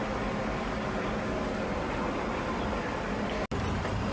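Steady low rumble of outdoor city background noise with a faint hum, dropping out for an instant about three and a half seconds in and then carrying on a little louder.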